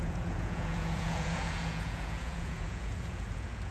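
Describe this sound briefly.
Outdoor traffic rumble.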